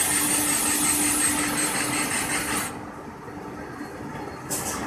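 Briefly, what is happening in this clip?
WAG-9HC electric locomotive running slowly, with a steady machinery hum.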